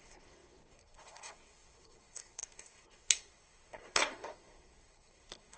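Pen writing on a paper sticky note: a few short scratchy strokes, then a sharp click a little after three seconds in and a louder rub just after four seconds, with a few small clicks near the end.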